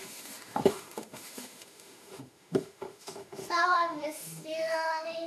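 A few small knocks and handling sounds, about a second and a half and two and a half seconds in. Near the end comes a child's voice holding drawn-out, sung notes.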